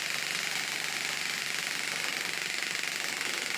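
Magpul Full Metal MOE CQB airsoft electric gun (AEG) with a G&P metal gearbox firing one long, sustained full-auto burst on an 11.1 V LiPo battery: a fast, even mechanical rattle of the gearbox cycling shot after shot.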